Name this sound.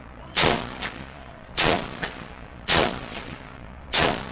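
rifle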